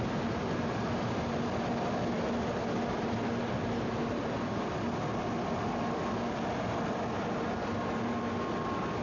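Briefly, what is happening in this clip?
N700 series Shinkansen train rolling past as it enters the station: a steady, loud rumble of wheels and running gear with a faint hum.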